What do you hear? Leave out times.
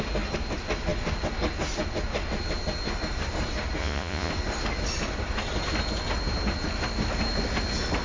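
Steam-hauled freight train of box cars rolling past on jointed track, steel wheels clicking over the rail joints.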